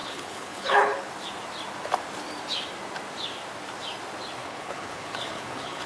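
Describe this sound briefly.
Small birds chirping over and over in short, high, falling notes.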